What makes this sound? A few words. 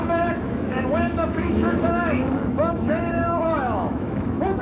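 race car engine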